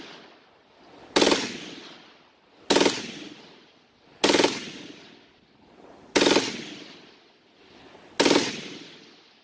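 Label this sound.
machine gun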